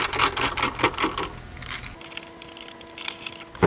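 A screwdriver backing a screw out of the oscilloscope's plastic case, heard as a quick run of sharp clicks. After that it goes quieter, with a faint steady hum.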